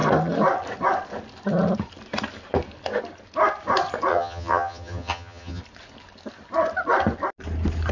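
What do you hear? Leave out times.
Month-old feral-dog puppies growling and grumbling in short bouts as they gnaw raw meat and rib bones together, with chewing clicks in between.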